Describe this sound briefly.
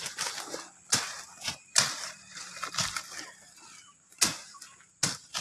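Dense brush being cleared by hand.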